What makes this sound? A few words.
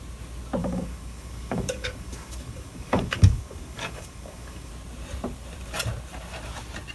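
cat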